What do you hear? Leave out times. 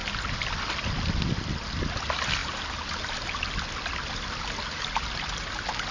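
Shallow river flowing steadily.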